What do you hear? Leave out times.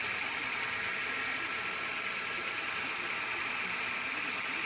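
2003 Honda Accord's 2.4-litre i-VTEC inline-four engine idling steadily.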